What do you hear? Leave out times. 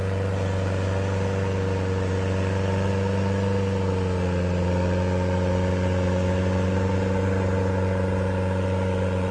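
Off-road 4x4's engine held at steady high revs while its wheels spin in deep clay mud. The pitch rises and dips slightly a few times.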